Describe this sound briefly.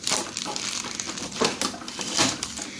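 Blue shipping tape being peeled off the plastic casing of a new Epson L3156 printer, in several short pulls.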